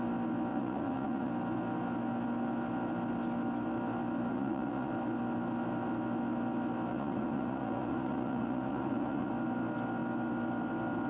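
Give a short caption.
The Rolls-Royce RB211 turbofan engines of a Boeing 767-336ER in flight, heard from inside the cabin as a loud, steady drone with several steady hums in it. A few faint ticks come through here and there.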